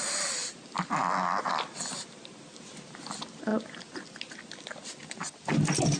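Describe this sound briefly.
Dog sounds across short cuts.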